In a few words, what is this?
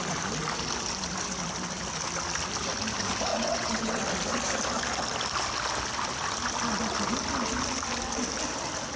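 water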